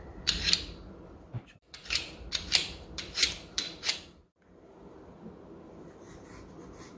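Hand-held vegetable peeler scraping the skin off a cucumber in short strokes: a few strokes, a pause, then a quicker run of about six, stopping about four seconds in.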